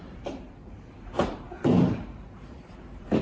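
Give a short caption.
Mini hockey sticks and ball knocking during play: several sharp knocks and thuds.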